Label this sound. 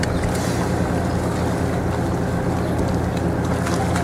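engine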